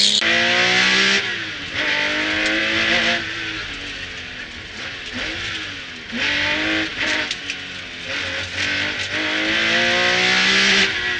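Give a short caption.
Porsche 911 Carrera 3.0 RS Group 4 rally car's air-cooled flat-six revving hard through the gears. The pitch climbs in each gear and drops at every shift.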